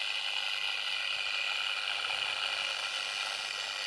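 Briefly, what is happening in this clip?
Steady mechanical whirring noise picked up by an underwater camera.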